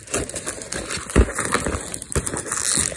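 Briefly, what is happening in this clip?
A shrink-wrapped plastic DVD case being handled and turned over.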